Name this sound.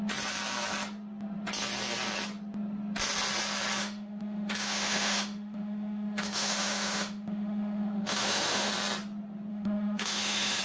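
welder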